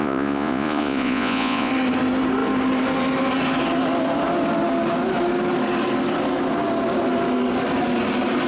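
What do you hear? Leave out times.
A pack of GT3 race cars running together at steady revs, several engine notes overlapping and drifting slowly up in pitch.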